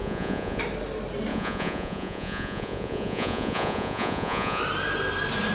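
Several sharp knocks and taps on the metal airframe structure, over a steady workshop hum. About four and a half seconds in, a steady high whine starts and rises slightly in pitch.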